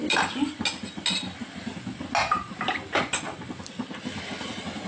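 Wooden spatula stirring and scraping a masala gravy in a stainless steel kadhai, knocking sharply against the pan several times in the first three and a half seconds, over a steady sizzle from the cooking gravy.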